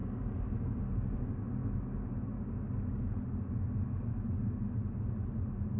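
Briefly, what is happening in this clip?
A car driving along a road: a steady low rumble of tyres and engine.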